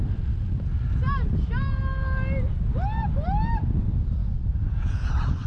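Wind rushing over a bike-mounted camera microphone at riding speed, a steady low rumble. Partway through, a person's voice holds a few drawn-out high notes.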